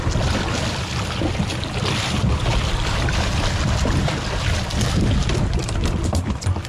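A hooked mahi-mahi splashing at the surface beside the boat, over steady wind buffeting the microphone and water washing against the hull. Several sharp knocks come near the end as the fish is swung aboard.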